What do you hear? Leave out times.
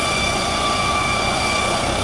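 McDonnell Douglas MD-900 Explorer helicopter running on the ground before take-off, its twin Pratt & Whitney PW207E turboshaft engines giving a steady high turbine whine over the rushing noise of the turning rotor.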